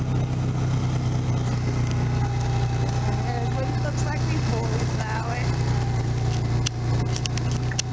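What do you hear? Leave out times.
2012 Polaris Sportsman 500 HO ATV's single-cylinder engine running steadily while plowing snow, with a constant low hum and a steady whine over it that wavers slightly.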